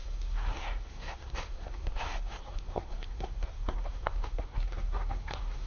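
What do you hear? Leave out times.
Close-miked chewing and wet mouth smacks from eating soft chocolate sponge cake, a dense run of small sharp clicks with a few longer breathy smears, over a steady low hum.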